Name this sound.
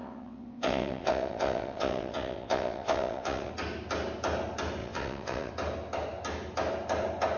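metalworking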